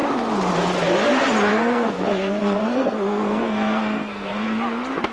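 Group B rally car engine running hard on a gravel stage, its note dropping and rising several times as the driver changes gear and lifts off. A rush of tyre and gravel noise about one and a half seconds in, and a sharp crack near the end.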